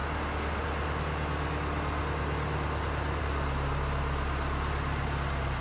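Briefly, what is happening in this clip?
Ford 7710 tractor's diesel engine idling steadily.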